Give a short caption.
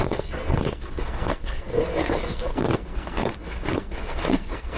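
Clear ice being bitten and chewed close to a clip-on microphone.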